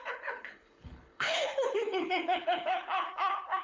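A woman laughing: a short giggle at the start, then, about one and a half seconds in, a longer and louder run of rhythmic laughter pulsing several times a second.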